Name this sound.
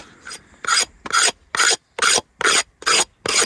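knife scraping wood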